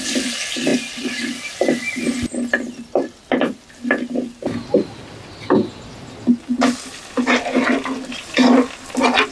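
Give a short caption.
Spices and curry leaves sizzling and crackling in hot oil in a clay pot, with a wooden spoon stirring and knocking against the pot in a quick run of sharp clicks.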